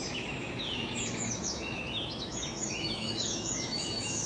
Recorded during the flypath closure week due to the ash cloud
Recorder: Edirol R4 Pro
Microphones: Oktava MK-012 in Bluround® setup
Greater London, UK